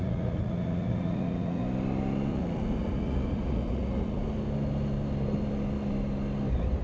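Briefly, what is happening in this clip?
Triumph Tiger 1050's three-cylinder engine running under way at low revs, with wind noise on the microphone.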